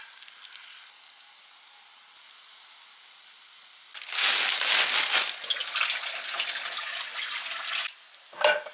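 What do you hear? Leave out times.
Kitchen food-preparation sounds.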